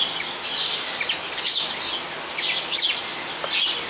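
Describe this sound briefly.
Small birds chirping and singing: a busy run of short, high calls and quick trills over a faint steady background noise.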